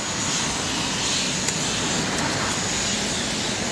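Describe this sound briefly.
Steady outdoor background noise, a low rumble with hiss.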